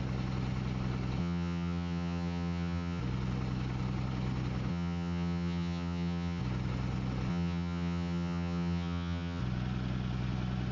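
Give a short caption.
GE 25-ton diesel locomotive's engine running steadily while it moves along the track, heard close up from on board. It makes a constant low drone.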